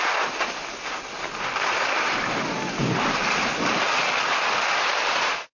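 Skis hissing and scraping over packed snow, swelling and easing with the turns, until the sound cuts off suddenly near the end.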